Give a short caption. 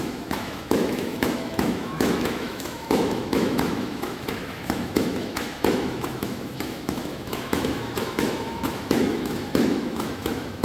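Heavy battle ropes slapping the gym floor in rapid, continuous waves of sharp slaps.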